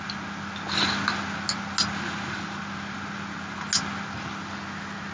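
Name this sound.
computer mouse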